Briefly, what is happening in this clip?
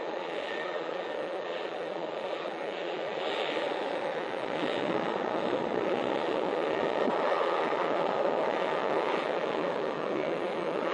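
Airbus A320-211's CFM56-5A jet engines as the airliner taxis: a steady rushing hum that slowly grows louder.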